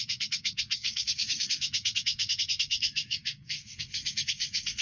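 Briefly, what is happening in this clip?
A songbird's besetan.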